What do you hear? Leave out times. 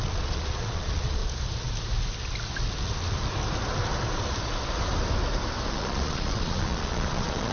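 Steady heavy rain falling, with a low rumble underneath.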